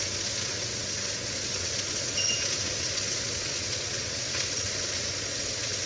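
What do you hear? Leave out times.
Seasoned meat searing in a very hot, smoking pan, sizzling steadily.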